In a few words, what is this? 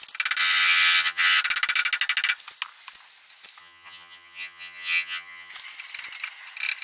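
sandpaper roll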